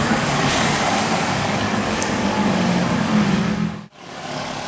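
Large coach's diesel engine running as the bus passes close by. About four seconds in, the sound cuts off suddenly and comes back quieter, with engine noise from further off.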